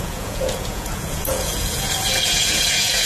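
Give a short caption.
Cumin seeds sizzling in hot oil in a pressure cooker.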